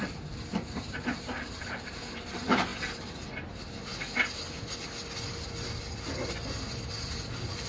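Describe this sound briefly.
Screw-type wheel-stud press being cranked on a truck brake drum hub.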